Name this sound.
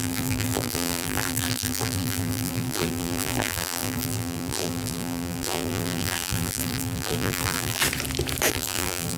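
slime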